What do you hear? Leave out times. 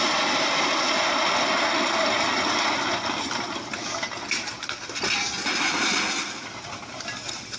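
Landslide tearing through village houses.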